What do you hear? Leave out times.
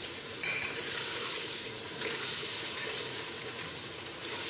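Chopped tomatoes sizzling in hot oil and spices in an aluminium pressure cooker, stirred with a wooden spoon.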